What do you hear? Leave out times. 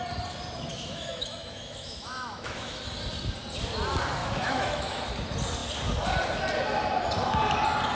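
Live basketball play in a reverberant gym.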